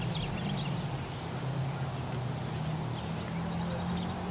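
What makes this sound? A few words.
birds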